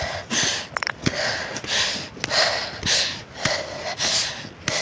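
A person breathing hard close to the microphone, quick rhythmic breaths about two a second, with a sharp click about a second in.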